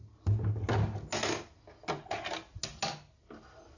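A string of irregular sharp clicks and knocks from hands handling the plastic body and needle-plate area of a CNY portable embroidery machine.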